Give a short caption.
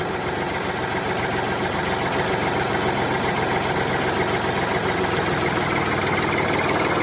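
Diesel tractor engine running at a steady idle with a knocking beat.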